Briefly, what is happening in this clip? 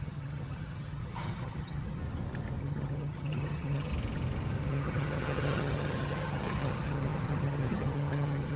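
A car driving in town: steady engine and tyre noise.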